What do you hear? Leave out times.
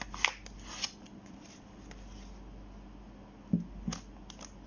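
Soap-bar wrappers crinkling and tearing as they are opened by hand, in several bursts, with a few short soft knocks in between.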